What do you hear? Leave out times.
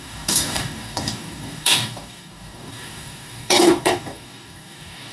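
Metal spoon clanking and scraping against a metal wok as chicken feet are stirred: irregular knocks, several in quick runs.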